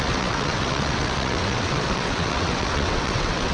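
Shallow stream rushing over rocks through a small riffle: a steady rush of water.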